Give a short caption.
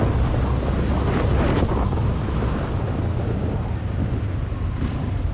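Motorcycle on the move: its engine running under heavy wind rumble on the microphone.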